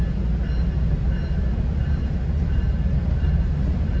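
Steady low rumble of a GO Transit bilevel train coach running along the track, heard from inside the passenger cabin.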